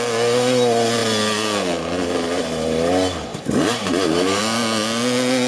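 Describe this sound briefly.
Kawasaki KX motocross bike engine revved hard over and over, its pitch sweeping up and down as the throttle is blipped.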